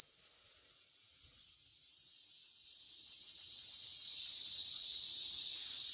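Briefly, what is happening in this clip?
Steam whistle on a small live-steam model engine's boiler.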